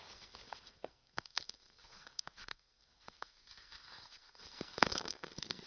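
Fingers crumbling dry clumps of Comet scouring powder flecked with coloured bits: soft, scattered crackles and crunches, with a louder flurry of crunching about five seconds in.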